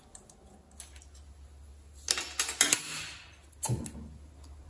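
A wrench clicking and clinking against the bolts and flange as the carburetor insulator is unbolted from a Honda ATC200 cylinder head: a cluster of light metallic clicks from about two and a half to three seconds in and another about four seconds in, over a faint steady low hum.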